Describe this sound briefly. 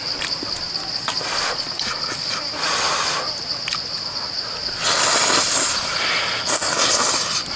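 Insects droning steadily at one high pitch. Over them come the mouth noises of eating: sharp little clicks and several short bursts of chewing and slurping.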